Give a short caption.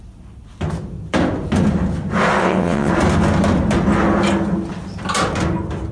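Sheet-metal dryer drum being worked back into the dryer cabinet.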